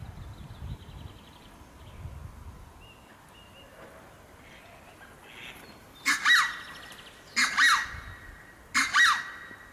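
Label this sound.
peacock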